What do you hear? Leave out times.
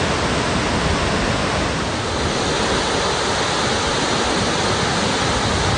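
Kepler Cascades waterfall on the Firehole River rushing in a steady, dense roar of falling water.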